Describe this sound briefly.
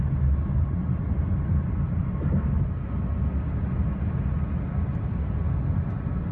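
Steady low rumble of a car heard from inside its cabin, with faint steady tones above it.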